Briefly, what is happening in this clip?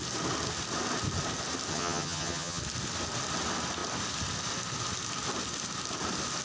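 Heavy rain pouring onto a flooded road: a steady, dense hiss, with vehicle noise underneath.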